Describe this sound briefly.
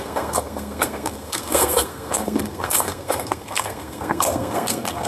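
A man eating fish curry by hand: chewing, with many irregular sharp wet clicks from the mouth.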